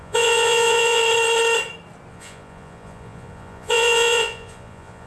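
An electric bike horn wired as an LDR light-sensor security alarm sounds twice: a long blast of about a second and a half near the start, then a short blast about three and a half seconds in.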